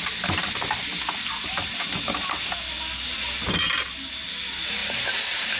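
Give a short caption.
Food sizzling in a pot over a wood fire: a steady hiss.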